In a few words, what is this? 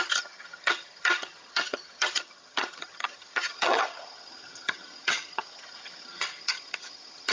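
machete chopping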